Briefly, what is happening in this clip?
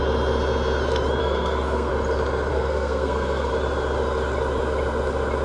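RC tracked loader running steadily, an engine-like drone from its motors and sound unit as it drives and lifts a full bucket of gravel.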